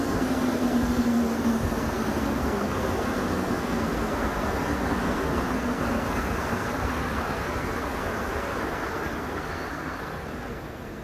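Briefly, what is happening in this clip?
Rubber-tyred Montreal Metro train pulling into the station, a steady rumble and hiss with a motor tone that falls in pitch as the train slows.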